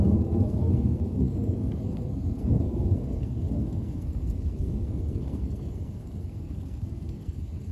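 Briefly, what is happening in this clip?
Thunder over steady rain.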